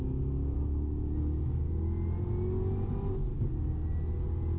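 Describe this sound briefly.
2018 Camaro ZL1 1LE's supercharged 6.2-litre V8 driven hard on a race track. The revs climb again and again and fall back between the pulls.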